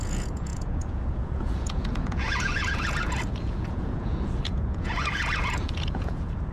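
Spinning reel and rod working against a hooked striped bass, with bursts of reel noise every couple of seconds as line is cranked in or pulled off. Under it runs a steady low rumble.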